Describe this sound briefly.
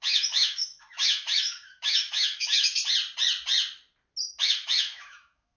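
Sulphur-crested cockatoo screeching.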